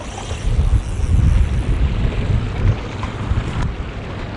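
Wind buffeting the microphone over the wash of the sea, with a thin high hiss that stops about two seconds in.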